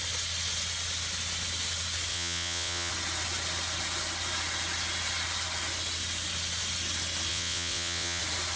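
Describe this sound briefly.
Dustless (wet abrasive) blasting nozzle hissing loudly and steadily as the water-and-abrasive spray strips paint off steel body panel, with a steady low engine drone underneath.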